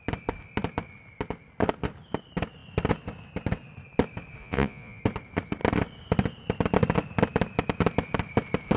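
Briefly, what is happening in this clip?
Aerial fireworks display.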